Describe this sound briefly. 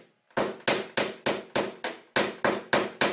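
Paintless dent repair tapping: a small hammer striking a plastic knockdown punch held against an Opel Astra's steel hood, tapping down the metal around a dent.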